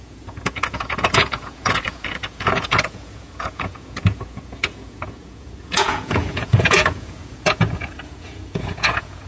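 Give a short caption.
Handling noises from a 1/24 scale Nissan Skyline R34 model car: scattered small clicks and knocks as its parts are worked and the model is picked up and tilted in the hand.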